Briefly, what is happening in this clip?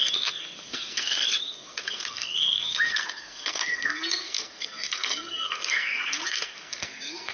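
Metal hoe blade chopping and scraping into stony soil, a string of sharp strikes and scrapes.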